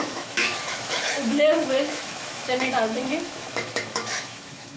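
Metal spoon stirring and scraping a steel pot of onion-tomato masala frying in oil, with the masala sizzling and a few sharp clinks of the spoon against the pot. The masala is at the bhuna stage, fried until the oil separates.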